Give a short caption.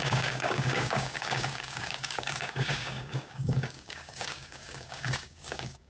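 Hands crushing and crumbling powdery, chalk-like blocks: crisp crunching and crackling in several long spells with short pauses between, as the blocks break into powder.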